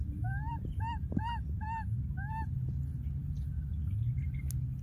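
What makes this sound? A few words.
monkey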